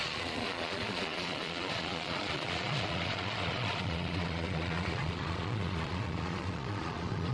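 Automatic car wash heard from inside the car: water jets spraying and beating on the windshield and body in a steady hiss, with a deeper rumble joining about two and a half seconds in.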